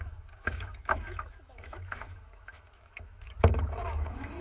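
Paddle strokes and water splashing and slapping against a stand-up paddleboard, over a low rumble of wind and water on the board-mounted microphone; a sharp slap about three and a half seconds in is the loudest.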